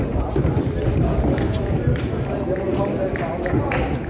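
Indistinct voices of several people talking and calling out at once on the pitch side, with a few short sharp knocks among them.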